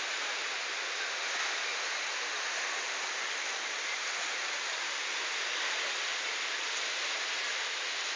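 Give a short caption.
Small waves breaking and washing over a pebble beach: a steady, even hiss of surf on shingle.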